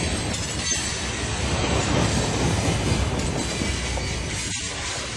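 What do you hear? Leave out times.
Freight train's open-top cars rolling past close by: a steady rumble and rush of steel wheels on the rails.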